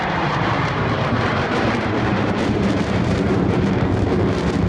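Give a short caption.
Four US Navy Blue Angels F/A-18 Hornet jets flying overhead in formation, a loud jet roar with crackle.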